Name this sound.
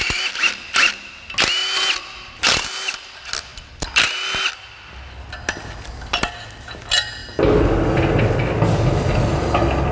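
cordless drill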